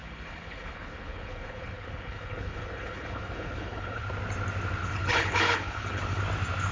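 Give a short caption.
A WDG4 (EMD GT46MAC) diesel-electric locomotive, with its turbocharged two-stroke engine, approaching and passing at speed with a passenger train.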